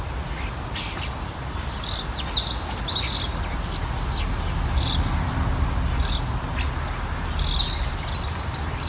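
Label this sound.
bird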